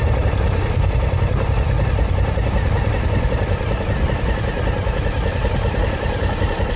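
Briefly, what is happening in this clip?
Motorcycle engine idling, a steady low rumble.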